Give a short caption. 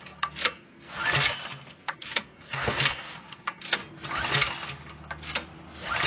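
First start of a freshly installed Predator 420 single-cylinder engine, with no muffler and its governor removed. Several short pulls and sputters.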